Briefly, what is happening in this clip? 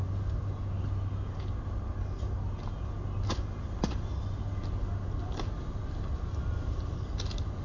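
Outdoor city street ambience: a steady low rumble with scattered sharp clicks and taps at irregular intervals.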